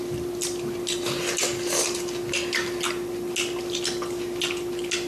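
Close-up eating sounds of people chewing bulgogi beef: irregular sharp clicks and smacks of the mouth, about two a second, over a steady hum.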